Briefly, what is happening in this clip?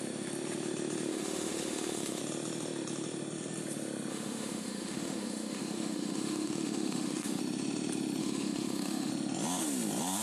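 Chainsaw running steadily, revved up and down as it cuts into an albasia (sengon) tree.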